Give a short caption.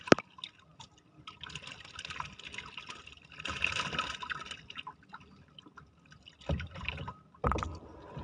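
Water splashing and sloshing around a small wooden canoe, with dull knocks of the paddle and gear against the hull.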